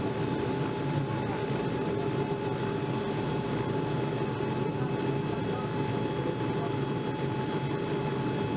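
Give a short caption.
Robinson R66 helicopter's Rolls-Royce RR300 turbine running at ground idle with the main rotor turning, a steady high whine.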